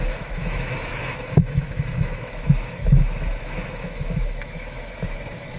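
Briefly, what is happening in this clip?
Dirt bike being ridden over a rocky trail, heard from a camera mounted on the bike: the engine runs under uneven low rumbles and thumps from the rough ground.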